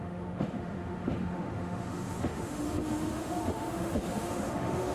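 JNR 415 series 1500 electric multiple unit moving along the platform, its traction motors whining with one tone rising slightly in pitch as it picks up speed, and the wheels clicking sharply over rail joints every second or so. The sound grows steadily louder.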